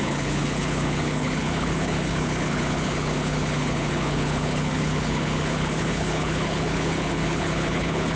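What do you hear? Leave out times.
Wood-Mizer LT35 portable band sawmill running under load as its bandsaw head cuts a board through a red oak log.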